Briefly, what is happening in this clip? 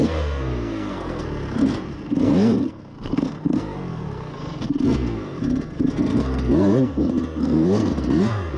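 Dirt bike engine revving up and falling away over and over as the throttle is opened and chopped, with clattering from the bike over rough ground. The rider says its top end is nearly worn out.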